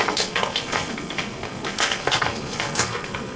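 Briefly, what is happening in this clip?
A paper bag crinkling and rustling in irregular crackles as its folded top is twisted shut and a short piece of insulated wire is wound round it by hand.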